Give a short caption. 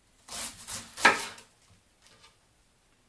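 Kitchen knife slicing through a head of green cabbage onto a wooden cutting board.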